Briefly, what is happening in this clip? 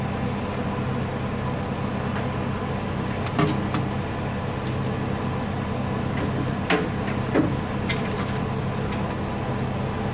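KiHa 31 diesel railcar's engine idling as it stands at the platform.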